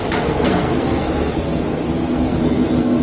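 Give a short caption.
Diesel passenger train heard from on board while running along the line: a steady engine drone over wheel and track rumble.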